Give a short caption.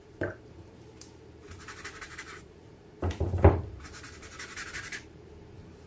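Watercolour brush stroking and scrubbing across paper in repeated short, scratchy passes. A few dull knocks come in between.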